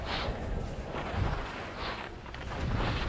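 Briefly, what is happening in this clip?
Wind buffeting the microphone while skiing downhill.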